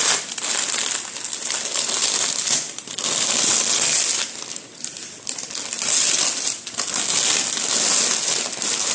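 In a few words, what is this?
plastic bag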